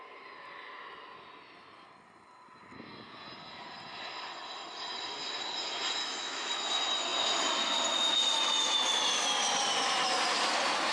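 Twin Saturn AL-31F turbofans of a Sukhoi Su-30MK2 fighter flying low past on approach with its gear down, the jet noise growing steadily louder for several seconds. About eight and a half to nine and a half seconds in it peaks as the aircraft passes, and its engine whine falls in pitch.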